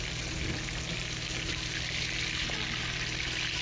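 Seasoned crappie frying in hot grease: a steady sizzling hiss that grows louder toward the end, over a steady low hum.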